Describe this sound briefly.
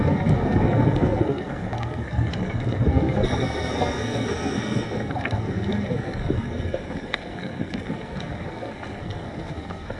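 Scuba diver's regulator breathing heard underwater through a camera housing.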